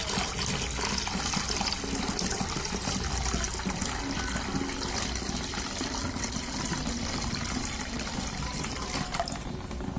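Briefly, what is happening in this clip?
Aqua regia solution being poured slowly into a cement-bag paper filter, trickling and draining through into a bucket.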